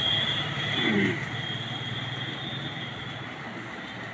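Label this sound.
vehicle engine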